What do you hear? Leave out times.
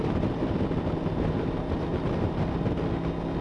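Motorcycle engine running at a steady cruising speed, with heavy wind rushing over the rider's helmet microphone.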